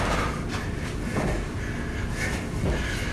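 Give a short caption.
A person doing repeated squat thrusts on a gym floor.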